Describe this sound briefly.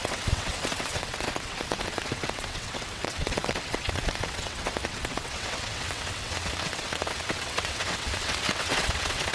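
Heavy rain falling steadily on forest foliage, a dense, even patter of countless drops.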